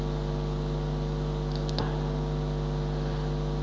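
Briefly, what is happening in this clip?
Steady electrical mains hum.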